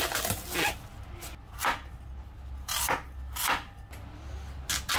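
Plastic cling film crinkling as it is peeled off a half pumpkin, then a Chinese cleaver chopping through the pumpkin onto a wooden cutting board: about five sharp chops, the last two close together and loudest.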